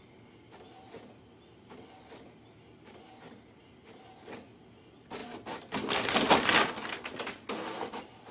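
Inkjet printer printing: the print head carriage sweeps across about once a second with a faint whir. About five seconds in, a much louder rustling clatter of paper and mechanism lasts about three seconds.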